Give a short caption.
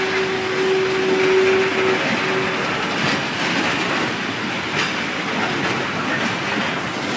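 Freight train of four-axle open wagons rolling slowly past, with the steady rumble and clatter of wheels on rail.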